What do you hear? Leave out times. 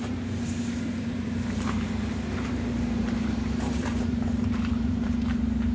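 A city bus engine idling nearby.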